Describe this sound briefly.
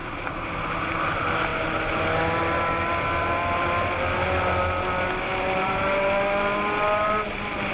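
Race car's engine heard from inside the car under hard acceleration, lap after lap.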